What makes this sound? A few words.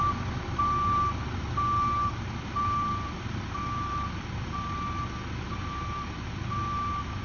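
backup alarm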